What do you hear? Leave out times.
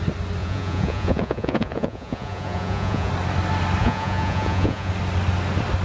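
Inside the cab of an old van at motorway speed: the engine drones steadily under wind and road noise.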